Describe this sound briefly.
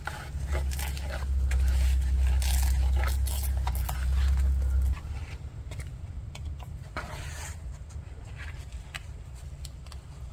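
Paper tearing and rustling, faint, with small clicks and handling noises as a paper picture is torn and pressed flat onto a journal page.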